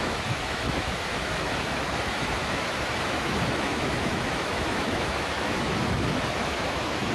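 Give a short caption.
A waterfall's steady roar, with wind gusting on the microphone.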